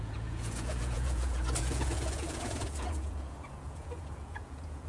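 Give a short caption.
A small flock of Dutch bantam chickens making soft, low calls and short chirps.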